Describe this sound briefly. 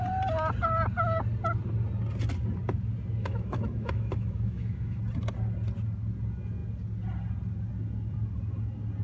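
Backyard hen calling.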